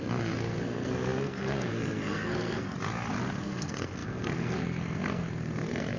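Dirt bike engines running and revving as motocross bikes ride past on the track, the pitch rising and falling with the throttle.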